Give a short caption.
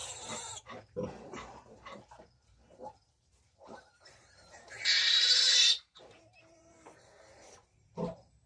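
Three-day-old piglets squealing and grunting as they are handled and given iron injections.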